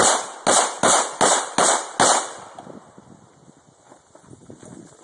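Pistol fired six times in quick, even succession, a little over two shots a second, each shot with a short echo. A quieter pause follows.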